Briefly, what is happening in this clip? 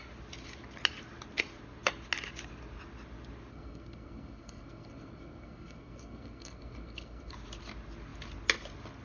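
Metal spoon clinking and scraping against a stainless-steel bowl of snow, in clusters of sharp clicks with quieter stretches between, along with the crunch of snow being bitten and chewed.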